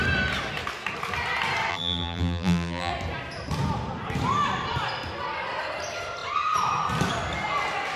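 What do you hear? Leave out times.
Indoor volleyball play in a gymnasium: repeated sharp smacks of the ball being passed, hit and bouncing on the hardwood floor, mixed with players' indistinct calls and shouts, echoing in the large hall.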